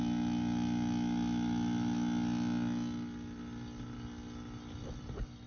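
Outdoor unit of a 2006 three-ton Heil heat pump running with a loud, steady hum that drops off about two and a half seconds in, leaving a quieter hum. A few short scraping or rattling sounds come near the end.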